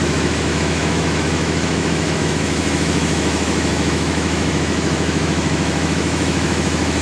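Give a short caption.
Sawmill running with a steady, unchanging engine drone.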